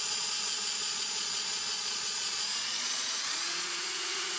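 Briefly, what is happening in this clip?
Power drill boring a hole through hard material.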